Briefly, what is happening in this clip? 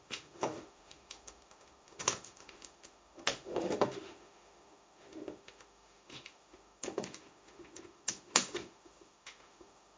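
Plastic K'nex pieces clicking and knocking as they are handled, fitted onto a rod and snapped together, with parts tapping a wooden tabletop. Irregular scattered clicks.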